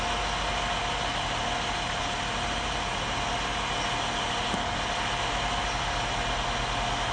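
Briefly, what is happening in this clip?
Irish Rail 22000 Class diesel multiple unit standing with its engines idling.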